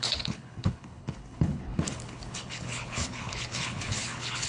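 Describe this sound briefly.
Homemade Elmer's glue slime being kneaded and worked by hand.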